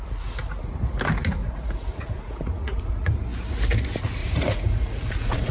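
Soaked laundry and standing water sloshing in a Hotpoint washing machine drum as a hand moves the clothes, with a few handling knocks, the sharpest about a second in. The water is standing in the drum because a blockage has stopped the machine draining.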